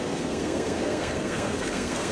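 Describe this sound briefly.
Freight train cars rolling past a level crossing: steady rumble and clatter of steel wheels on the rails.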